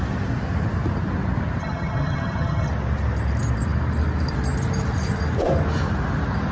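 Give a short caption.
Steady low rumble of distant road traffic.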